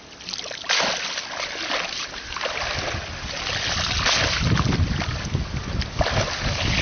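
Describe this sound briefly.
Water splashing and streaming off a mesh fishing net as it is hauled out of the water.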